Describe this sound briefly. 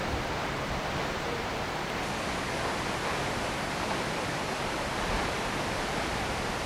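Tall waterfall plunging onto rock, a steady rushing roar of falling water.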